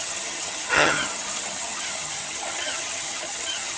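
Vale of Rheidol narrow-gauge 2-6-2 tank steam locomotive No. 8 standing with steam hissing steadily. One short clank about a second in.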